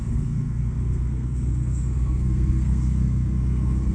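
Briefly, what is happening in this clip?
A Honda Accord's 3.5-litre V6 with its muffler deleted, heard on the move as a low exhaust note.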